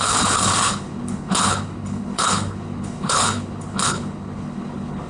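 Welder tack-welding the steel rear wheel-arch repair panel: one crackling burst about a second long, then four short tacks spaced under a second apart.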